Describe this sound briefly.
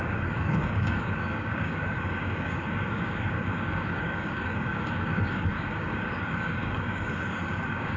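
Road and engine noise inside a moving car's cabin: a steady rumble with a faint steady whine, and a few soft low thumps.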